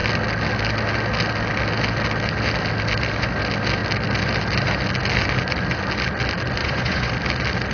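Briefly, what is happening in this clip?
A motorbike engine running steadily while riding, a constant low hum under an even hiss of wind and road noise.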